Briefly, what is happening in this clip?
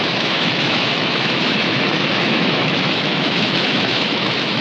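Forest fire burning: a steady noisy rush without a break.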